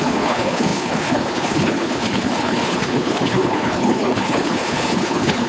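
Rotary die cutting machine for corrugated board running steadily: a continuous mechanical clatter with scattered sharp clicks and a thin steady high tone.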